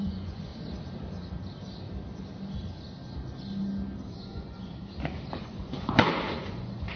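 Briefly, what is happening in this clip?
Sharp knocks.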